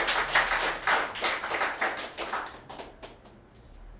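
Audience applauding: a dense patter of many hands clapping that thins to a few scattered claps and dies away about three and a half seconds in.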